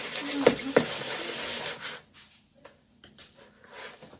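Utensil stirring wet slime mixture in a plastic bowl: a wet scraping and squishing with two sharp knocks about a second in. It goes quiet about two seconds in.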